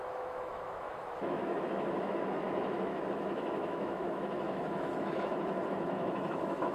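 Forge fire burning: a steady, dense rushing noise that comes in suddenly about one and a half seconds in, over quieter ambience before it.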